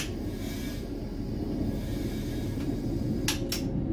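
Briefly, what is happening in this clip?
RA2 diesel train running along the line, heard from the driver's cab: a steady low rumble of engine and wheels on the rails.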